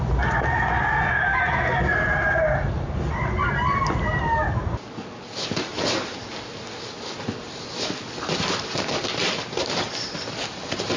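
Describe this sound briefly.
Newborn husky puppy squealing and whining in high-pitched, broken cries.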